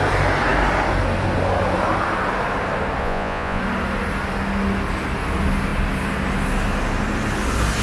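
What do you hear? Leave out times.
Light road traffic on a multi-lane city avenue: a steady hum of engines and tyres.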